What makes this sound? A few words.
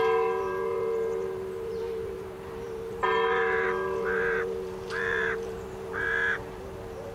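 bell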